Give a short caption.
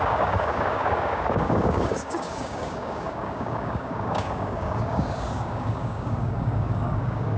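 A Land Rover Defender's tyres rolling and crunching over packed snow and ice, a loud rumbling noise with the engine humming beneath.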